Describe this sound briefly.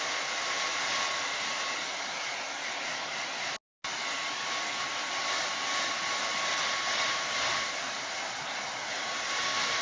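Handheld hot-air blower running steadily to dry freshly brushed chalk paint.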